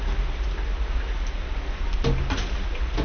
berlin, sanderstraße: vor restaurant - the city, the country & me: in front of a restaurant
under porch of the restaurant
the city, the country & me: july 17, 2012
99 facets of rain